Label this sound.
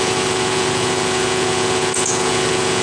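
computer mouse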